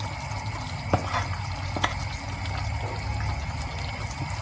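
Mutton curry with coconut milk bubbling in a pan while a wooden spatula stirs it, with a few short knocks of the spatula against the pan.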